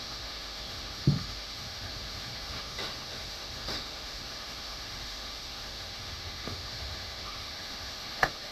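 Battered chicken livers deep-frying in hot oil in an enamelled cast-iron Dutch oven: a steady sizzling hiss. A few light clinks of a metal slotted spoon against the pot come through, the sharpest near the end.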